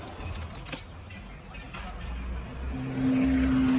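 Low rumble with a steady low-pitched hum that comes in about three seconds in, becomes the loudest sound, and cuts off abruptly.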